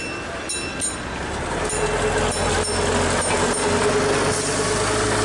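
Amusement-park train passing close by, its drive running with a steady low hum and a held tone that grows louder about one and a half seconds in.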